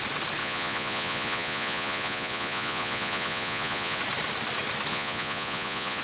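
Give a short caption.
Kubota ND15 horizontal water-cooled single-cylinder diesel engine running steadily.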